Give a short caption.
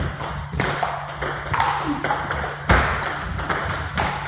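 Table tennis balls clicking off bats and tables in rallies on two tables at once, giving a busy, irregular run of sharp ticks in a sports hall.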